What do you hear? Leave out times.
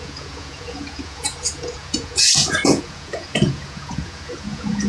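Plastic Blu-ray cases being handled.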